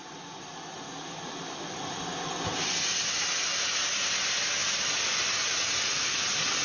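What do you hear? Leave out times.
GWR 2800 class 2-8-0 steam locomotive No. 2857 pulling away from the station.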